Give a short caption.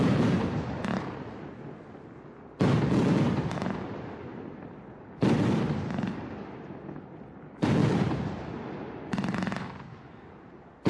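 A 100-shot, 30 mm FERMATA 100A fireworks cake firing.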